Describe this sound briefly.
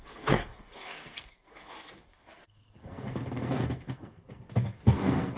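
Close handling noise.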